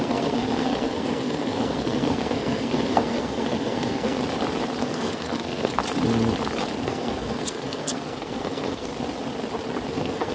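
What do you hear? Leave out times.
A newborn lamb sucking milk from a bottle's rubber teat: steady wet gurgling and slurping, with a few small clicks.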